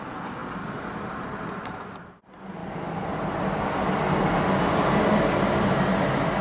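Steady road-traffic noise. It cuts out for a moment about two seconds in, then comes back louder with a low, steady hum.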